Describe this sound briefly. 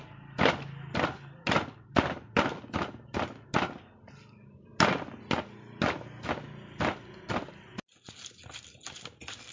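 Stone pestle pounding and grinding peanuts in a stone mortar.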